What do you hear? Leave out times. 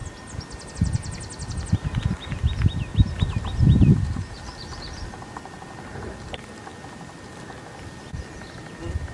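Small birds chirping in quick repeated series over a faint steady tone.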